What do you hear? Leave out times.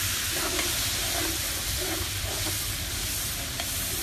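Loud, steady sizzling hiss of meat and onions cooking in a large aluminium pot over high heat, stirred with a long metal skimmer.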